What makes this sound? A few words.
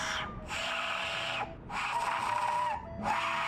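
death whistle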